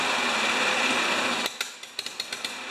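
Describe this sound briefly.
Honda GCV160 single-cylinder lawn mower engine running fast and steady.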